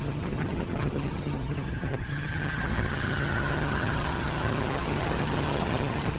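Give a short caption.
Racing kart engine running hard from the onboard position.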